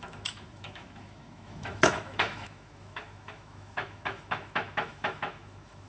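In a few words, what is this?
wood chopping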